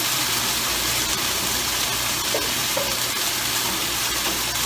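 Thin strips of marinated churrasco (skirt steak) sizzling steadily in hot oil in a frying pan, left to cook untouched for a moment during a stir-fry.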